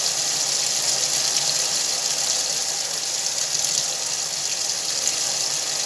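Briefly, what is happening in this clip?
Whirlpool top-load washing machine filling: water pours into the tub in a steady rush.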